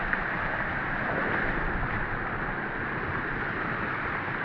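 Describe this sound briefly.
Steady rush of waterfall water pouring over rock, an even hiss with no break.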